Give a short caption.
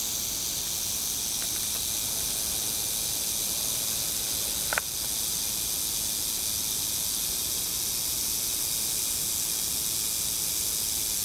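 Northern Pacific rattlesnake rattling its tail in a steady, unbroken high buzz, the warning of a coiled, defensive snake.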